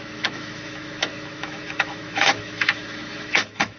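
Short plastic clicks and knocks, about seven at uneven intervals, as a RAM stick and the latches of a desktop motherboard's memory slot are handled. The module's notch doesn't line up with the slot. A sharp pair of clicks near the end is the loudest, over a steady low hum.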